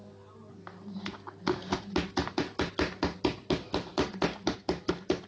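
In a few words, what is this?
sponge tapping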